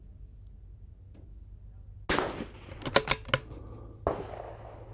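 Two shots from a Vudoo V-22 .22LR bolt-action rifle, about two seconds apart, the first about two seconds in. A quick run of sharp metallic clicks falls between them as the bolt is cycled.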